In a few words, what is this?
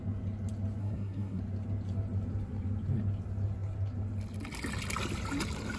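water pouring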